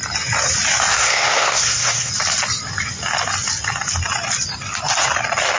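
Woven plastic sack rustling and scraping in several short irregular bursts as it is stitched shut with twine, with a sharp click about four and a half seconds in.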